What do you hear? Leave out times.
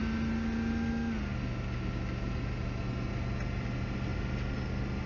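HMMWV's 6.5-litre diesel engine and drivetrain running while driving, heard from inside the cab as a steady drone with a high whine above it. The pitch rises slightly.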